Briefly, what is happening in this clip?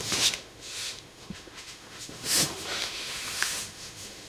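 Parcel handling.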